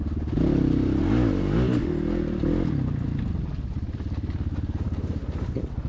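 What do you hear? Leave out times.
Hero Xpulse dirt bike's single-cylinder four-stroke engine running under load, revs rising and falling with the throttle, with stones clattering and crunching under the tyres on loose gravel.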